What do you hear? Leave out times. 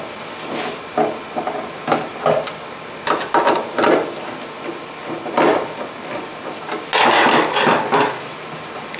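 Screwdriver clicking and scraping on the small screws of a metal cover plate as they are backed out one after another.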